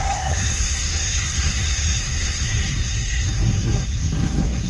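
Zipline ride: wind rushing over the microphone as a steady loud roar, with the trolley's pulleys running along the steel cable as a thin steady whine. A brief rising-and-falling vocal call sounds right at the start.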